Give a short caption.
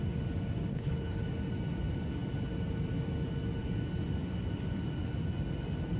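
Steady cabin noise inside a Boeing 737-800 airliner: the rumble of its CFM56 turbofan engines and the airflow.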